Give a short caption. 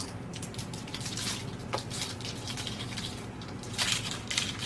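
Irregular crinkling and crunching of a packaged white chocolate wafer bar being unwrapped and bitten.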